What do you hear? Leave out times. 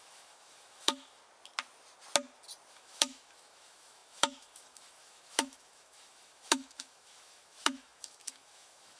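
Hatchet chopping bark and chips off a felled log.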